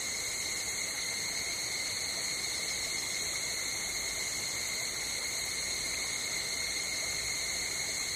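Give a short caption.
Steady chorus of night insects trilling continuously, a faint unbroken high-pitched shrill over soft outdoor background noise.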